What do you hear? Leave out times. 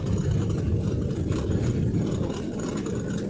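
Airbus airliner's landing rollout just after touchdown, heard from inside the cockpit.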